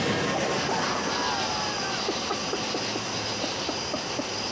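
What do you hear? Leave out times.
Pickup truck engine idling with a steady low hum.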